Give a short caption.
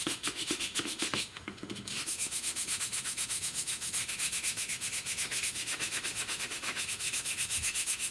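Hand sanding of a small dark frame piece with a round abrasive disc: rapid back-and-forth scratching strokes, with a few short pauses.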